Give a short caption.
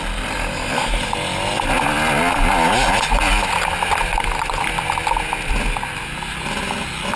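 Motocross bike engine heard from the rider's helmet, revving up and down as it is ridden around the track.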